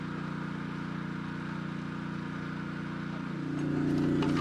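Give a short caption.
Engine-driven water pump running steadily with an even hum.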